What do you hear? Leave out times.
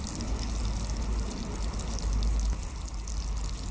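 Chopped onion, green pepper and tomato frying in hot oil in a steel pan over a campfire: a steady sizzle with a few sharp clicks of stirring.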